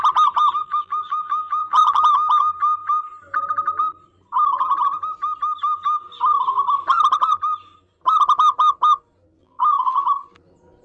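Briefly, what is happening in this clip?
Zebra doves (perkutut) cooing.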